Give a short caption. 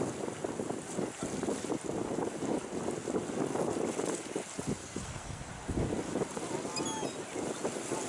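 Small waves washing and splashing over a rocky shoreline in an irregular, surging rush, with wind buffeting the microphone.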